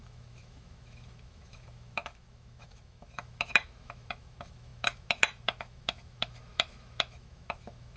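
Wooden spoon clicking and scraping against a ceramic plate and the rim of a metal cooking pot as shredded cheese is pushed off the plate. Irregular sharp clicks come more often in the second half.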